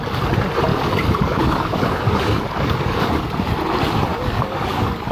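Continuous splashing and sloshing of muddy pond water as a seine net is handled with fish trapped in it, with wind on the microphone.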